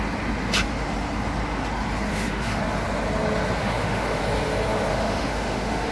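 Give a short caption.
Steady rumble of road traffic in the open air.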